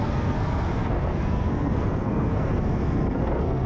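Loud, steady wind buffeting on the microphone while the camera moves along.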